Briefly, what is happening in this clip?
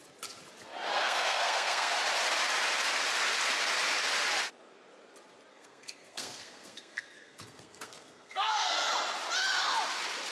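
Badminton arena sound: a few sharp racket hits on the shuttlecock.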